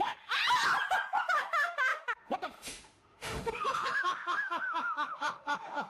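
Hearty laughter in rapid fits of short ha-ha bursts, breaking off for a moment near the middle and stopping abruptly near the end.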